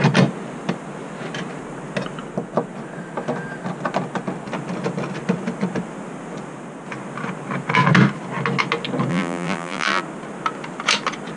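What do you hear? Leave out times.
Hands handling and fitting together the sheet-metal parts of a 3.5-inch floppy drive: scattered light clicks and clacks.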